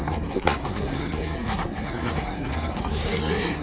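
Pen writing on lined notebook paper: faint, steady scratching of the tip across the page as a line of words is written.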